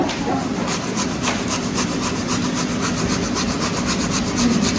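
Carrot being grated on a hand grater: quick, even rasping strokes, about five a second, as the shreds fall straight onto the salad.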